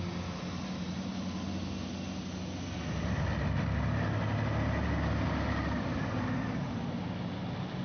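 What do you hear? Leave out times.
Heavy military vehicle engines running with a steady low hum.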